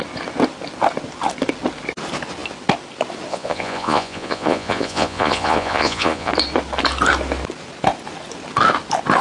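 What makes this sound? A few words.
eating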